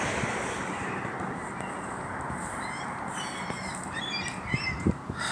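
Birds calling outdoors, a series of short repeated calls starting about halfway in, over a steady background noise. A couple of brief low thumps near the end.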